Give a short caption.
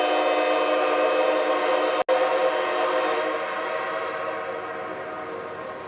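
Sand cast Airchime K5H five-chime train horn.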